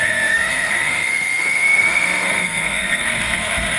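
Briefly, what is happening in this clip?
A 410 sprint car's V8 racing engine under race power, heard on board.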